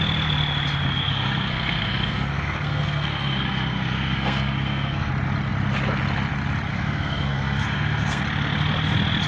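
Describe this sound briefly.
Truck engine labouring as it hauls a full load of sugarcane across soft field ground, its pitch rising and falling throughout.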